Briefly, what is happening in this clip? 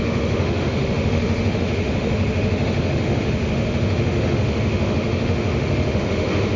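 A machine running steadily with a fast, even pulse and no change in speed.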